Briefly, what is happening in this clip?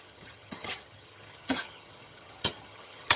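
A utensil clicking and scraping against a copper-coloured nonstick frying pan as diced eggplant is stirred, over a steady frying sizzle.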